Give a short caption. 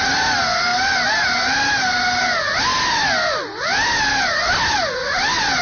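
Small FPV drone's brushless motors and propellers whining, heard close up from the camera on board. The pitch rises and falls constantly with the throttle, with a few brief drops.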